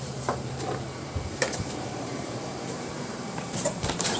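Scattered clicks and light knocks from a covered frying pan and its glass lid being handled, over a low steady hum that stops about a second in; the clicks come thicker near the end.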